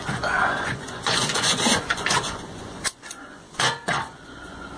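A sawn wooden slab and a steel cutting jig being handled: light clatters and knocks of wood on metal, with one sharp knock about three and a half seconds in as the slab is lifted out.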